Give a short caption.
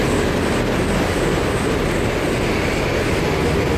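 Steady tyre and engine noise of a car being driven along a road.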